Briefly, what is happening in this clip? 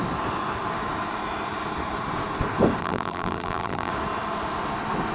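Triumph Tiger 800 XRt's three-cylinder engine running steadily at riding speed under wind noise on a helmet-mounted microphone.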